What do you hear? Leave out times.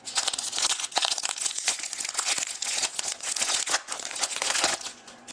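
A trading-card pack's wrapper being torn open and crinkled.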